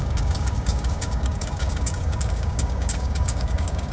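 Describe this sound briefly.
Diesel-electric freight locomotives running at low speed: a steady, deep engine rumble with many faint sharp clicks over it.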